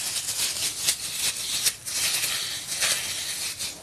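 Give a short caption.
Red plastic spoon stirring and scraping gold metallic slime on a clear plastic plate.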